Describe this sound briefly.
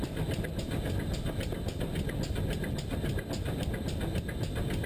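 GWR pannier tank steam locomotive running along the line, heard from a camera on its front: a steady low rumble of the wheels on the rails and the running gear, with no break.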